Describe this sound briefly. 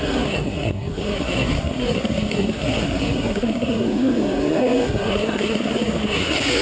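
Dirt bike engine revving up and falling back over and over as the throttle is worked along a trail, heard from the rider's helmet with a steady low rumble beneath.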